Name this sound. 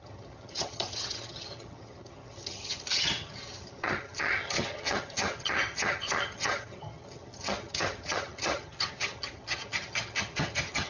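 cooking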